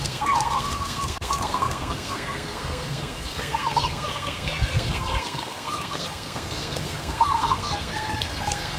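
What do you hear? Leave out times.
Chickens clucking.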